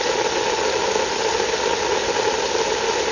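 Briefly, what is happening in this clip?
Garden hose spraying a steady stream of water onto soaked wood mulch: a continuous, even hiss.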